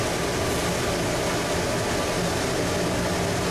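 Airport automated people-mover train running at speed through a tunnel, heard from inside the car: a steady running noise with a low hum underneath.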